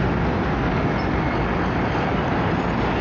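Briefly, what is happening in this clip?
Jet engines of a Boeing 787 airliner during its landing roll-out on the runway: a steady, even rushing noise with no distinct tones.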